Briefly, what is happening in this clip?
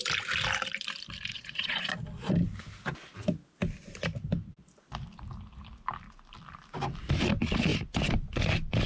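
Water poured from a plastic cup into a plastic shaker bottle of powder.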